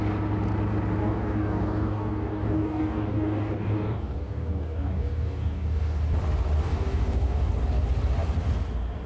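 Large motor yacht's engines running with a steady drone as it cruises at low speed, with wind on the microphone. The tone of the drone shifts about three and a half seconds in.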